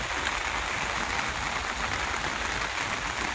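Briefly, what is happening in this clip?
Steady rain falling: a constant hiss with many single drops ticking.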